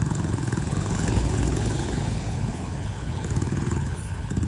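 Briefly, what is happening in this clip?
Motorcycle running along a wet road amid tricycle and car traffic.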